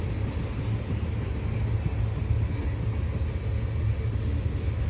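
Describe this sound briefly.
Cars of a passing mixed freight train rolling by on the main line: a steady rumble of wheels on rail.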